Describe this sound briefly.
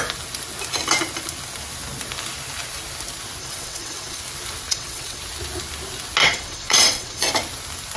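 Grated-potato and egg fritters sizzling gently in a non-stick frying pan. A fork and a spatula tap and scrape against the pan now and then.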